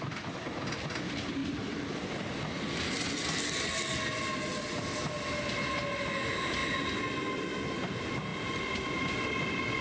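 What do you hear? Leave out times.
Hull Trains Class 802 Paragon bi-mode train running in along the platform with a heavy rumble, braking to a stop with several steady high squealing tones from its wheels and brakes.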